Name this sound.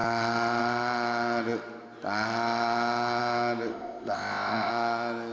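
chanting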